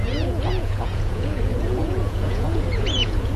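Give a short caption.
A flock of waterfowl calling: many overlapping low, rising-and-falling honking calls throughout.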